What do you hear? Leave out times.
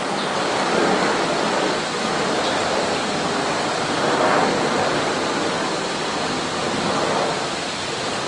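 Steady rushing of running water.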